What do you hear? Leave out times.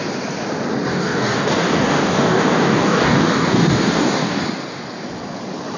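Small ocean waves breaking and washing up a sandy beach, a steady rushing surf, with wind on the microphone.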